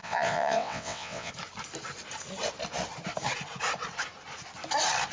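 Rottweilers panting while they chew and tug at an old car tyre, with scattered knocks and scrapes. There are short, loud dog vocalisations just after the start and again about five seconds in.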